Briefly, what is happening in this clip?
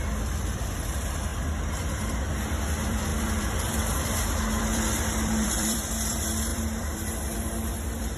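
Freight train rolling past at close range, its wheels rumbling steadily on the rails.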